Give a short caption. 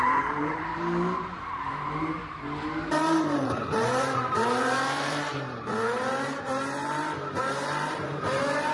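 Car drifting.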